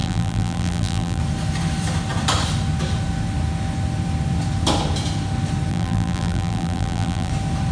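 Steady low rumble of a commercial kitchen, with a constant faint hum and a few sharp knocks and clatters scattered through it, the loudest nearly two and a half seconds in and again about four and a half seconds in.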